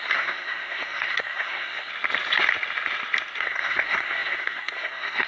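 Mountain bike rolling down a dirt trail: tyres crackling over the ground and the bike rattling and clicking irregularly over bumps, with a louder cluster of rattles about two and a half seconds in.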